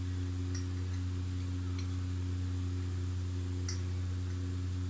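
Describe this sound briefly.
Steady low hum with a few faint, light clicks of a metal spoon against a ceramic bowl as ghee is scraped into a wok.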